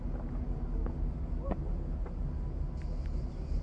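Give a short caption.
Outdoor ambience.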